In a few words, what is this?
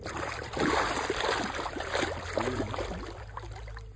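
water splashing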